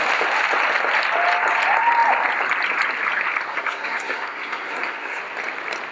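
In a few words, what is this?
audience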